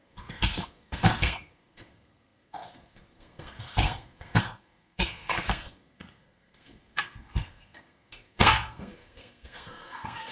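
Irregular clicks and taps on a computer keyboard and mouse as a search is typed and selected, coming in short clusters with pauses between.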